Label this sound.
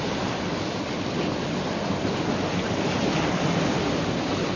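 ocean waves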